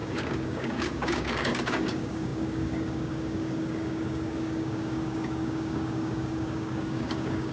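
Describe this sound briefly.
Komatsu PC78US mini excavator's diesel engine running steadily, with a higher tone that comes and goes as the arm and bucket move. Several scraping knocks come from the steel bucket working the dirt.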